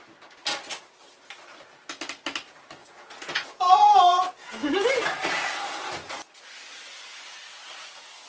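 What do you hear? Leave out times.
Knocks, scrapes and clatter of wicker furniture being shifted and a plywood cabin-floor panel being lifted aside in a wooden boat's cabin, in irregular bursts with quieter gaps.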